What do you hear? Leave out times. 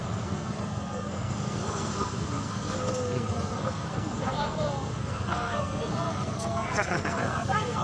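Busy city street: many people talking in the background over steady traffic.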